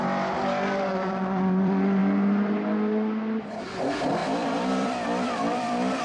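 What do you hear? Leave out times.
Opel Kadett C Coupé 16V hillclimb race car at full throttle, its four-cylinder engine revving up and dropping in pitch at each gear change as it passes and climbs away.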